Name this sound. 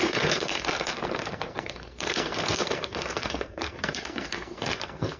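handling noise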